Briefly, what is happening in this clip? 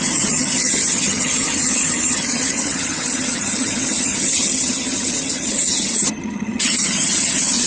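Compressed-air paint spray gun hissing steadily as it sprays paint, over a low steady machine hum.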